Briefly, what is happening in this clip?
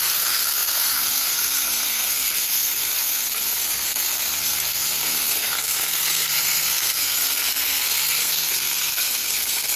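Whole tilapia frying in hot oil in a pan.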